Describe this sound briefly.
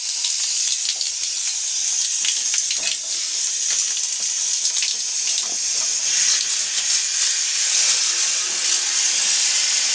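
Water running from a handheld shower head and splashing onto a cold fogger in a bathtub, with knocks and rubbing as the unit is handled and scrubbed with a sponge.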